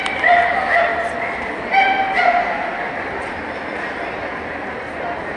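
A dog yipping: a handful of short, high-pitched barks in the first two and a half seconds, over the steady chatter of a crowded hall.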